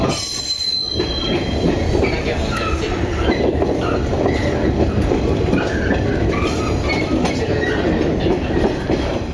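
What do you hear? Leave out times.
JR 115-series (1000 subseries) electric train running through switchback points and curves, heard from inside the front car: a dense rumble and clatter of wheels on rail.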